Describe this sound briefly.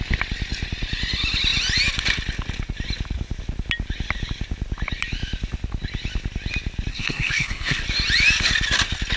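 Electric drivetrain of an Axial Yeti XL RC truck whining as it speeds up along the street, rising in pitch in two spells, with a couple of sharp clicks in between.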